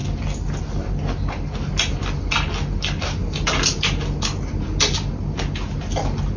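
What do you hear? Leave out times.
Close-up chewing of a mouthful of Thai spicy fresh-shrimp salad (laab kung), with irregular wet mouth clicks and smacks.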